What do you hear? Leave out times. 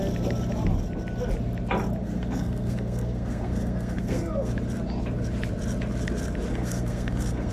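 Fishing boat's engine running with a steady low hum, with voices heard faintly over it at times.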